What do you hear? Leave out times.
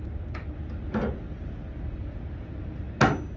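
A few separate metallic clanks.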